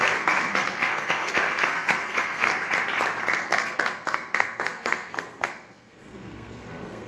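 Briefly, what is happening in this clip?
A small group applauding around a meeting table.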